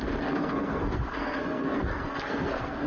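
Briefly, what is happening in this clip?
Mountain bike ridden fast along dirt singletrack.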